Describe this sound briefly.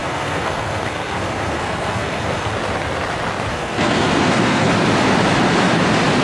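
Steady rush of a waterfall in heavy flood.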